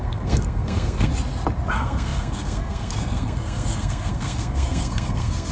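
Steady rubbing and rustling noise over a low rumble. Partway through, a paper napkin is wiped across the mouth.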